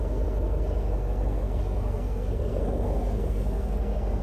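A motor vehicle's engine running steadily: a loud, even, low-pitched sound with no change in speed.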